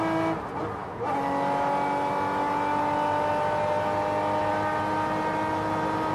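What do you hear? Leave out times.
Porsche race car engine at full throttle, heard on board. Its pitch climbs as the car accelerates.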